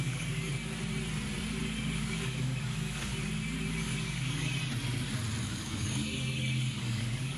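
Bad Boy zero-turn riding mower running steadily under load while cutting overgrown grass, its engine hum shifting slightly in pitch as the mower turns.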